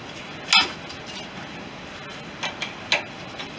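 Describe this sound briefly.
Irregular sharp metal clicks and taps of a hand tool working on the head studs of a BSA B31 single-cylinder engine.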